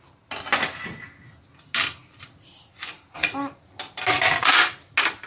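Plastic watercolour paint box and its clear plastic tray clattering and knocking on a wooden parquet floor: a series of sharp clicks and taps, with a louder cluster of knocks about halfway through.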